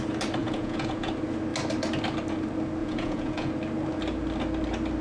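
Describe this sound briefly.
Computer keyboard keys clicking as a word is typed, in irregular clusters of keystrokes, over a steady low hum.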